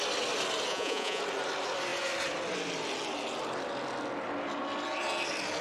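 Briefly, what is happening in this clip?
A field of Super Late Model stock cars racing on a paved short oval, several V8 engines droning together at full race speed. Their overlapping engine notes slowly sink in pitch.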